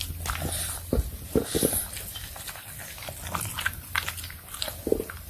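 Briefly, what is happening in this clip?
English bulldog puppy eating a wet mush of raw meat and spinach from a stainless steel bowl: irregular wet chewing, smacking and clicks.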